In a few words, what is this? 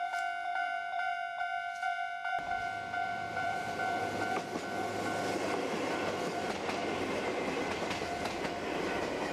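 crossing bell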